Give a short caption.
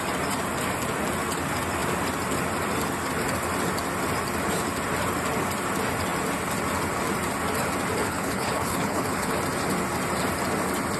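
Tractor engine running under load with a New Holland small square baler working behind it: a steady engine drone mixed with the baler's continuous mechanical clatter.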